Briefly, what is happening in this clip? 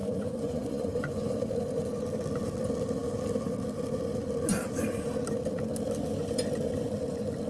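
Wood-pellet rocket stove boiler running hot, a steady droning hum throughout.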